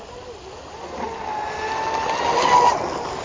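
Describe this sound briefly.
High-pitched electric whine of an RC hydroplane's 2000 kV brushless motor running on the water.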